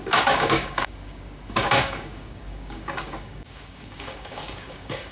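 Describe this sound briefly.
Cosmetic bottles and clear acrylic makeup organizers knocked and set down on a vanity tabletop.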